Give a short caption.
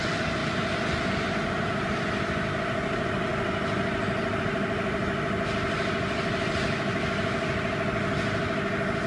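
Steady hum of workshop machinery running, with two steady tones held throughout and a few faint scrapes of the plastic frame being handled.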